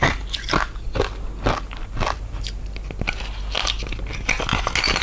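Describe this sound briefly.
A person biting and chewing thin hollow ice: an irregular run of sharp, crisp crunches and cracks.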